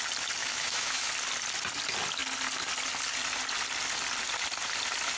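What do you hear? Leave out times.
Masala-coated fish fillets frying in hot oil in a pan: a steady, dense crackling sizzle.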